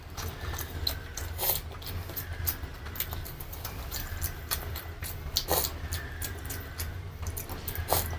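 Close-up chewing of a mouthful of rice and curried boiled egg: irregular wet mouth clicks and lip smacks over a steady low hum.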